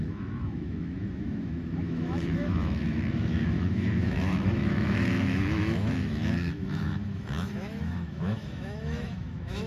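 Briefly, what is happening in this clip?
Several motocross dirt bikes racing around a dirt track. Their engines rev up and down over and over with rising and falling whines.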